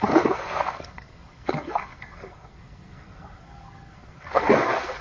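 Water splashing in short bursts, two louder ones and two weaker ones.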